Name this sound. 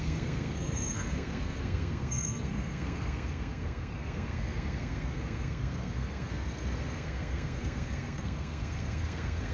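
road traffic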